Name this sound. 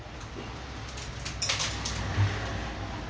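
soil handling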